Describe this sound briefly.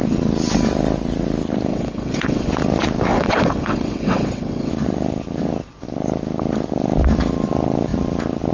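White kitten purring steadily while its chin is rubbed.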